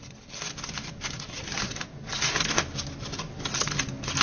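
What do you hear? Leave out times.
Aluminium foil crinkling and crackling as it is pulled open by hand from around a baked potato.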